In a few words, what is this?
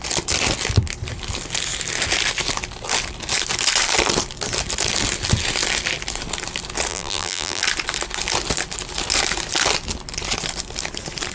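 card pack wrapper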